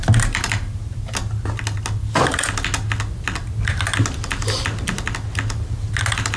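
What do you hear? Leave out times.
Typing on a computer keyboard in short irregular spurts of clicks, over a low steady hum.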